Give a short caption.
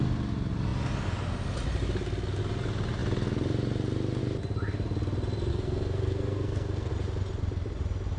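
Sport motorcycle engine running at low road speed close to the microphone, its revs rising and falling through slow traffic.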